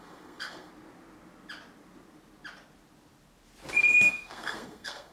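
Crimson rosella giving short sharp chirps about once a second, and one loud shrill screech with a whistling tone about four seconds in: defensive calls at a hand reaching for the sock it is guarding.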